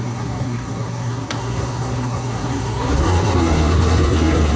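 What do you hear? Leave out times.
Countertop blender running, grinding sautéed onion, tomato and spices into a fine paste.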